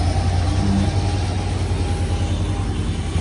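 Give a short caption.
Class 66 diesel locomotive pulling away with a passenger train: its engine runs with a deep, loud drone while a whine climbs steadily in pitch as the train gathers speed.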